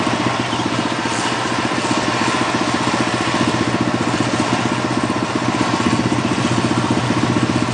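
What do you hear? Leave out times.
Two 8060 combine harvesters running steadily while harvesting rice: a continuous, loud engine and machinery drone.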